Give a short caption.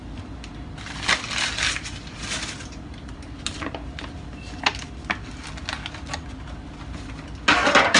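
Baking paper and a thin aluminium foil baking tray crinkling and rustling in several short bursts, with a few light clicks, as a baked loaf is pulled from the tray and handled.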